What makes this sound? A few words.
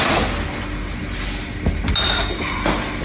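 frying pan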